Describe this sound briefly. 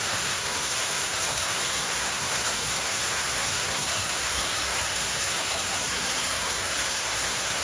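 Several thin waterfalls pouring into a shallow rocky pool, a steady, even rush of falling water.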